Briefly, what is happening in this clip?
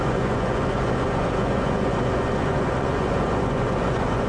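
Diesel engine of a heavy crawler tractor running steadily under load while pulling a multi-furrow plough.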